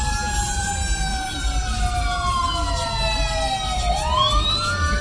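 Fire truck siren wailing, its pitch falling slowly and then sweeping back up about three and a half seconds in, over a low rumble.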